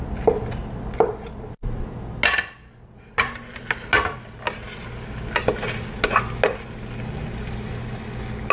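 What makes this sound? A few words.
kitchen utensils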